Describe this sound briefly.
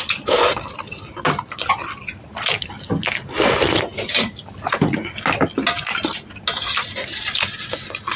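Chewing and mouth noises of people eating rice and fish with their hands, with scattered small clicks and taps at irregular intervals. A faint, steady high whine runs behind.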